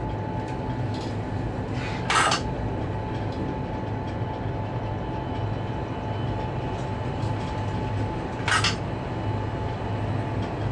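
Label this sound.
locomotive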